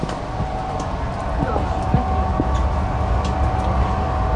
St Petersburg, Russia, Aurora - The Cruiser Aurora Museum
9 August 2011, 13:00